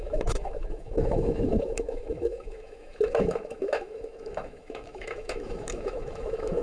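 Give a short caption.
Muffled underwater sound of a swimming pool heard with the microphone submerged: gurgling, swirling water over a steady hum, with scattered sharp clicks and knocks from underwater hockey play.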